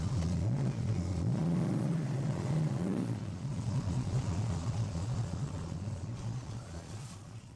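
Car engine accelerating, heard from inside the cabin: the revs climb about half a second in, dip, climb again and hold, then drop back to a steady cruise that fades out near the end.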